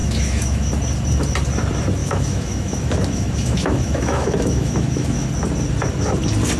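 Scattered light clicks and taps of hands and a screwdriver working at a pickup's door handle and door edge, the sharpest about three and a half seconds in, over a steady low hum and a faint steady high whine.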